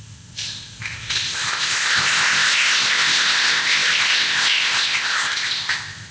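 Audience applauding. It rises quickly about a second in, holds steady for about four seconds, then dies away near the end.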